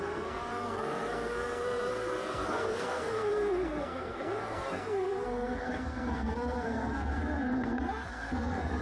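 Chainsaw cutting into the trunk of a small maple, its motor whine dipping and rising again over and over as the chain bogs down in the wood. A deeper low rumble comes in for the last few seconds, with a few sharp clicks near the end.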